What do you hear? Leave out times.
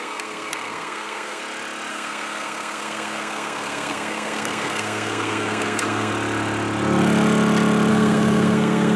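Honda EU2000i inverter generator's small single-cylinder four-stroke engine running steadily inside a plywood quiet box.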